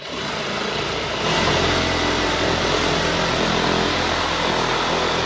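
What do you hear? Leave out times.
Electric saw running and cutting through a deer's leg bone to take off the shank, leaving bone dust.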